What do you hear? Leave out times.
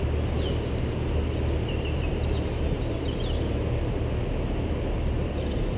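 Steady low drone of a passing river cruise boat's engine, with a few small birds chirping over it.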